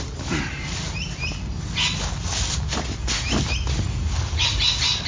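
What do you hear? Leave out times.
Clicks, knocks and fabric rustling as the polyester seat of a lightweight aluminium-framed camp chair is worked onto the frame's pole ends.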